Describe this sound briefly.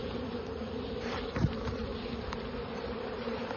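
Honeybees buzzing in a steady drone as they fly around and crowd the hive entrance.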